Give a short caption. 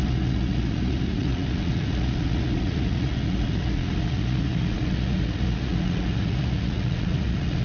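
Onboard sound of a 2020 Suzuki GSX-R1000R's inline-four engine on track, with steady wind noise.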